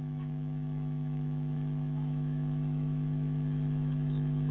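Steady electrical mains hum, a low buzz with several steady overtones, growing slowly louder.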